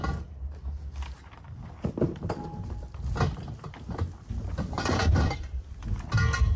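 Trampoline frame tubes knocking and rattling against each other and the cardboard box as they are unpacked, with a low rumble underneath; the loudest knocks come about five and six seconds in.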